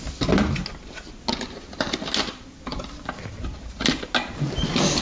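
Hard plastic clicking, knocking and rubbing as a clear waterproof shell is handled and pressed around a drone's egg-shaped plastic body, with irregular clicks scattered throughout and more near the end.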